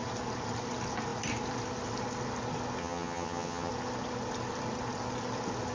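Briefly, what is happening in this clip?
Pork chops frying in hot oil in a skillet: a steady sizzle.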